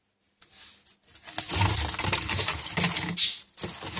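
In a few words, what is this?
newspaper rustling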